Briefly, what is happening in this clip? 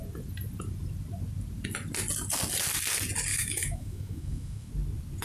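Small clear plastic bag of rhinestone beads crinkling as fingers handle it.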